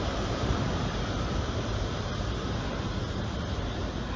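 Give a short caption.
Bombardier R142 subway train pulling out of an underground station: loud, steady running noise of wheels on rail and motors.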